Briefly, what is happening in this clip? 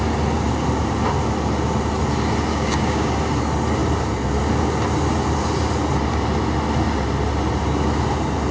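JCB backhoe loader's diesel engine running steadily under load as the backhoe digs soil.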